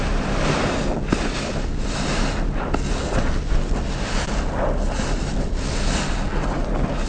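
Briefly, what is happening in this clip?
Sponge soaked with soapy detergent water being squeezed and released again and again.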